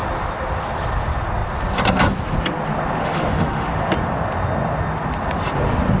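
Low rumble of wind on the microphone, with scattered small clicks and light knocks from hands working at the RC monster truck's power switch and wiring.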